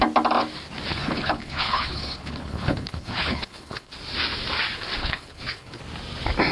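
A framed glass pane being handled and worked with a small glass cutter: a series of short raspy scrapes about a second apart, with a few light knocks.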